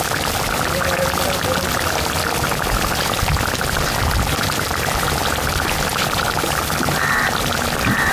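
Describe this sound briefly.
Fish curry bubbling as it simmers in a steel pan on a gas stove: a steady, dense patter of popping bubbles.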